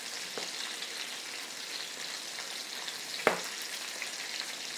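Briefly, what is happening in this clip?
Chicken thighs browning skin side down in butter and oil in an electric frying pan, sizzling steadily. A few knife taps on a plastic cutting board sound as a peeled lemon is sliced thin.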